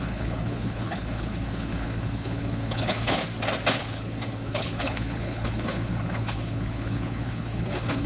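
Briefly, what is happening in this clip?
Hydraulic excavator's diesel engine running steadily under digging load, with a drone whose tone swells now and then as the hydraulics work. Sharp clanks and knocks of the bucket and boom come in bunches.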